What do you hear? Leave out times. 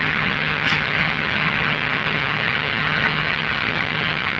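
Steady whirring hiss of a fan-type machine running in the room.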